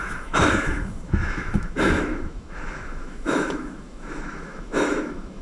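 A man breathing hard and fast, a rushing breath about every three-quarters of a second: he is out of breath from climbing a steep trail under a heavy 20 kg backpack.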